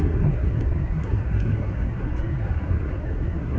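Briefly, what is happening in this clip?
Cabin noise of a Boeing 737-800 rolling out on the runway just after landing.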